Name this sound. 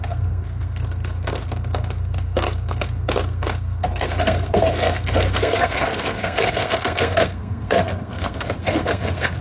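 glass pieces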